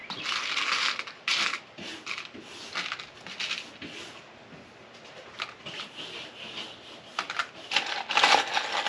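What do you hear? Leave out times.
Loose Lego Technic pieces clattering and clicking in a small plastic dish as a hand rummages through them, searching for one part. The rattling comes in bursts.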